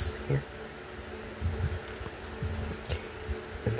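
Knockoff Lego-style plastic building bricks being handled and pressed together, with soft knocks and rattles. There is a brief high whine right at the start.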